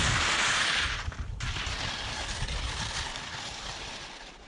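Splitboard sliding and carving on crusty spring snow: a loud scraping hiss for the first second and a half, then a softer hiss that fades toward the end, with wind rumbling on the microphone.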